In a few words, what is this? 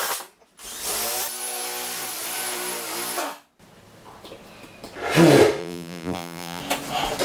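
drill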